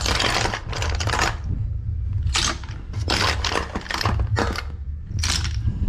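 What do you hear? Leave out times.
Cooked snail shells clattering against each other and the aluminium basin as they are stirred and scooped with a metal spoon, in quick irregular bursts over a steady low rumble.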